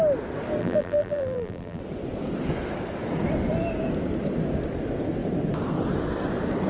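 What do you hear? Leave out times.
Ocean surf breaking and washing up a sandy beach, with wind buffeting the microphone.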